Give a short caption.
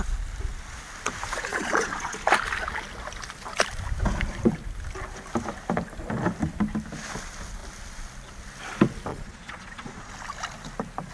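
Small boat on a river.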